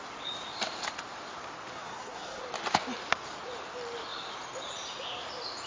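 A few sharp smacks of boxing gloves landing during sparring, the loudest pair about halfway through, over open-air background noise with short bird chirps.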